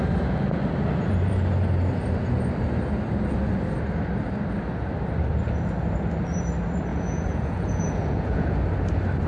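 Steady city road traffic noise with a low rumble, and a single sharp click about half a second in.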